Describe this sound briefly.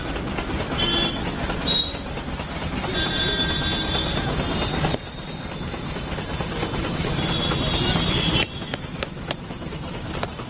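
Loud, steady noise of road traffic.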